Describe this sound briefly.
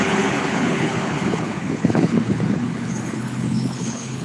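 Automated side-loader garbage truck.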